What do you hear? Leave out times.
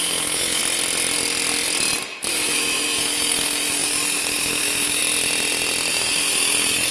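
Pneumatic air hammer rattling against the hat of a 2008 Suzuki XL7's front brake rotor, which is rust-frozen to the hub, vibrating it loose. It runs continuously.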